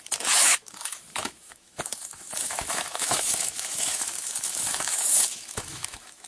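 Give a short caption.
Plastic wrap on a sealed hockey card hobby box being slit with a box cutter and torn off.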